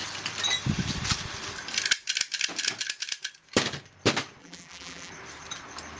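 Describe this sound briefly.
An old manual pick gun snapping in brass PD lock cylinders.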